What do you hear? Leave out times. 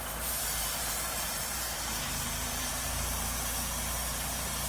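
Portable band sawmill's engine idling.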